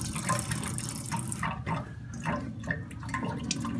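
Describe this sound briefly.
Thin stream of tap water running into a stainless steel sink.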